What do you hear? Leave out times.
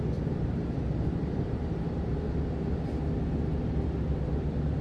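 MAN Lion's City Ü bus engine running with a steady low rumble.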